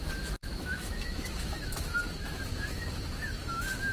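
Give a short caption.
A steady, high, unbroken insect drone in woodland.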